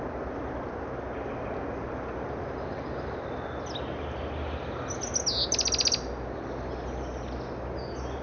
Am Freibad, Bad Berka, Deutschland - Under Woodland
*Recording in AB Stereophony.
Prominent bird vocalization, scattered bird calls and distant drones of cars.
Recording and monitoring gear: Zoom F4 Field Recorder, RODE M5 MP, Beyerdynamic DT 770 PRO/ DT 1990 PRO.